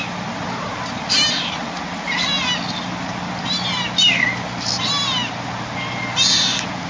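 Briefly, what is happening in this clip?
Young kittens mewing repeatedly in short, high-pitched cries.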